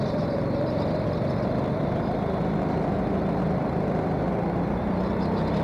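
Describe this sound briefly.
Onboard sound of a racing go-kart's small engine running hard, its pitch rising and falling through the corners.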